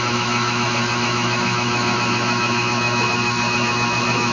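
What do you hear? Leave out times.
Steady electrical mains hum: a low drone with many constant tones over a faint hiss.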